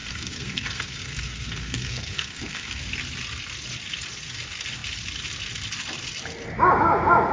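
Steady outdoor hiss with faint ticks. About six and a half seconds in, a pack of coyotes starts yipping and howling in wavering, overlapping calls.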